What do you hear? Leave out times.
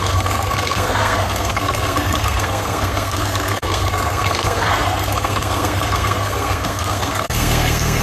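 Pot of chopped taro leaves boiling, a steady bubbling hiss.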